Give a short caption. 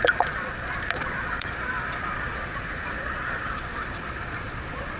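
Pool water lapping and slapping against an action camera's housing held at the surface, heard as irregular sharp clicks and small splashes over a faint muffled hiss.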